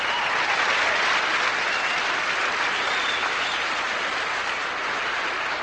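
A large audience applauding, the clapping slowly dying down toward the end.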